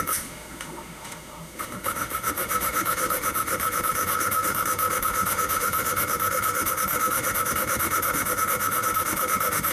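Small hand file rasping on the steel pan of a foothold trap in quick, even back-and-forth strokes, filing the pan notch up to a square edge for night latching. A few strokes, a pause of about a second, then a long steady run of strokes that stops abruptly near the end.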